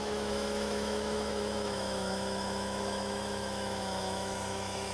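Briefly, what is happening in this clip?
Cat D6R XL bulldozer's diesel engine running hard as the dozer pushes soil and brush.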